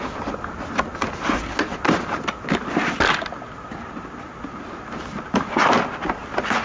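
Paper sleeve rustling as it is slid off a hard plastic carrying case, with irregular clicks and knocks of the plastic case being handled on a table. The loudest knocks come a little under two and a half and three and a half seconds in and again about six seconds in.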